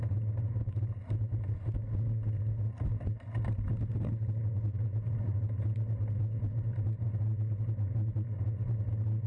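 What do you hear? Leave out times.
Loud, steady low rumble picked up by a handlebar-mounted GoPro Hero 2 in its waterproof housing on a moving bicycle, from road vibration and wind.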